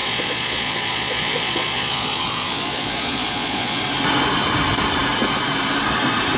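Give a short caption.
Steady hiss of steam from a one-foot gauge live-steam tank locomotive being raised in steam, with a few faint light clicks scattered through it.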